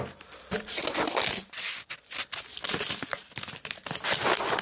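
Irregular bursts of rustling and crinkling, with a brief squeak about three seconds in.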